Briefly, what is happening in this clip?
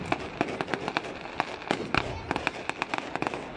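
Fireworks display: a rapid string of sharp cracks and pops from bursting shells.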